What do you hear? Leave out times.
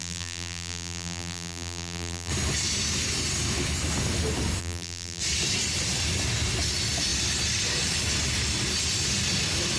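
Diesel freight locomotives rumble past.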